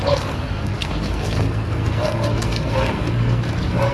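Wooden ladle scraping chunks of boiled oxtail off a woven bamboo basket into a pot of soup, with soft clicks and knocks, over a low steady rumble. A dog gives a few short whimpering yips.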